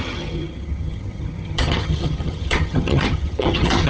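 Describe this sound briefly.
A door being unlocked and opened.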